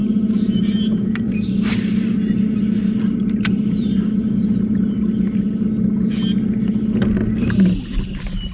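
Bass boat's bow-mounted electric trolling motor running with a steady hum, which cuts off right after a sharp thump about seven and a half seconds in. A few short clicks are heard early on the hum.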